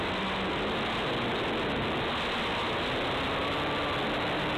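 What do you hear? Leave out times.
Loud wind noise over the onboard camera's microphone on a Multiplex Gemini foam RC biplane in flight, with the electric motor and propeller whine underneath.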